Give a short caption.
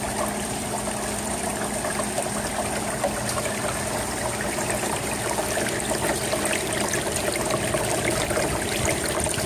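Steady rain on an asphalt-shingle roof, with water trickling off the shingle edge into a metal gutter and scattered sharp drip ticks.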